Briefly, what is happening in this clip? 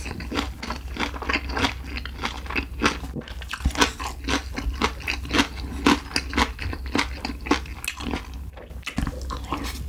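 Close-miked chewing of spicy stir-fried pork and rice: wet, crackly mouth sounds and bites, over a steady low hum.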